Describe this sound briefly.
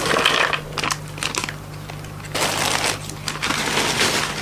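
Plastic snack wrappers crinkling and crackling as small ciki packets are handled and opened, irregular and on and off.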